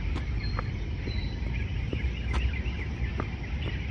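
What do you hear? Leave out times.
Outdoor evening ambience: insects chirring steadily with scattered small bird chirps, over a low rumble.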